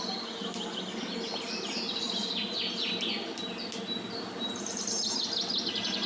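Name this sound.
birds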